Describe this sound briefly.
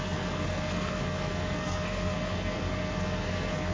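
Engines of utility bucket trucks running steadily to power the booms' hydraulics: an even low drone with a thin steady whine above it.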